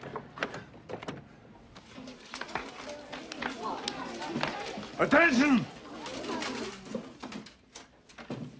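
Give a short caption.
A film soundtrack: a run of sharp knocks and clicks.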